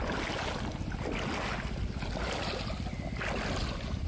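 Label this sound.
footsteps in water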